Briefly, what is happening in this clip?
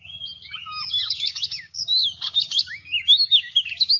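Oriental magpie-robins (kacer) singing.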